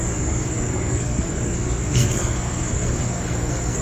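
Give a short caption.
Steady high-pitched trilling of an insect chorus over a low background rumble.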